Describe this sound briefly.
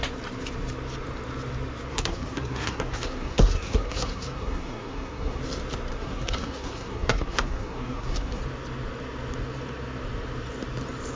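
Trading cards and plastic card sleeves being handled on a tabletop: scattered light clicks and taps.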